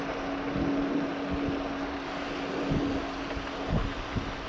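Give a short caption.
Wind buffeting the microphone of a handlebar-mounted camera on a moving bicycle, with road noise and gusty low thumps throughout.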